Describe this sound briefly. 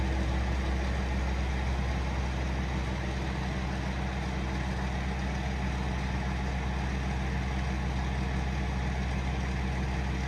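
Kubota diesel engine of a Miller EnPak running steadily while it powers the hydraulic crane.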